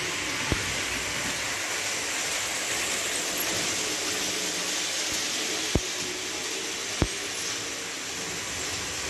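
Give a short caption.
Märklin model trains running on a layout.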